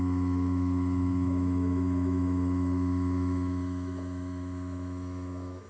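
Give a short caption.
Direct-drive rotary pen tattoo machine with a 4.5 mm stroke running at a steady hum with overtones while lining practice skin.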